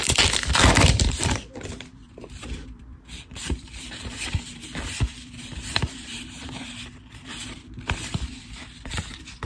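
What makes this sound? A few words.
card pack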